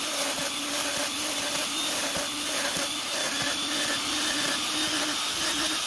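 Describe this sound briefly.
Electric hand router cutting a slot into a palm-wood beam.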